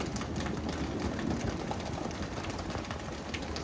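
Fishing boat engine running steadily, with frequent short clicks and knocks over it.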